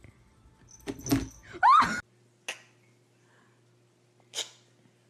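A brief scuffle, then one short, loud cat meow that rises and falls in pitch about one and a half seconds in; after it, only a faint low hum and two light clicks.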